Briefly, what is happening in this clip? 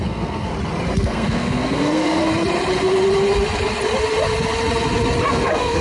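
A Razor electric dirt bike's motor whines, rising in pitch as the bike picks up speed.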